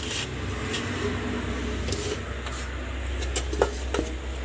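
A steady low rumble, with a few light knocks and clicks of a utensil against an aluminium steamer pot as a whole steamed chicken is lifted out, one near the start and several near the end.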